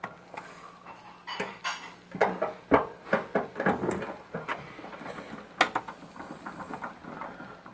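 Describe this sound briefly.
Phillips screwdriver backing screws out of a microwave's sheet-metal magnetron mount, with the magnetron being handled: irregular clicks, scrapes and small metallic rattles in clusters, with a few sharper single clicks.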